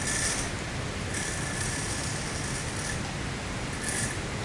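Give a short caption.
An 8/8 Wade & Butcher straight razor with a heavy, more-than-quarter-hollow grind, scraping through lathered stubble. It makes a faint, crisp rasp on each short pass, in a run of strokes with pauses between. The heavy grind still gives audible feedback: it is not silent.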